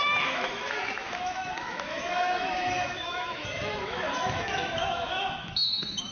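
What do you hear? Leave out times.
A basketball bouncing on a hardwood gym court during play, with players' and spectators' voices and calls echoing in a large gym.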